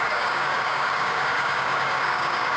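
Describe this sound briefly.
Caterpillar D6H crawler dozer's six-cylinder diesel engine idling steadily.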